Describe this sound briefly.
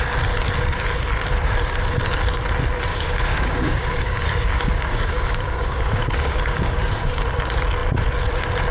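Wind noise on the microphone and bicycle tyres rolling over a crushed-stone gravel trail: a steady low rumble, broken by scattered clicks and knocks from stones and bumps, with a faint steady hum throughout.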